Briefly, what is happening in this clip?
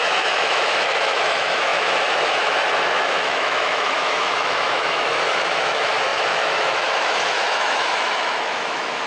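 Valtra tractor engine running under load, pulling a four-furrow reversible plough through clay soil.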